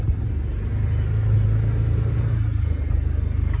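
Can-Am side-by-side UTV engine running, a steady low drone heard from the driver's seat, a little stronger through the middle.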